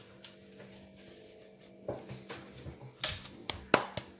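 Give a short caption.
Scattered light knocks and taps of things being handled on a wooden kitchen table.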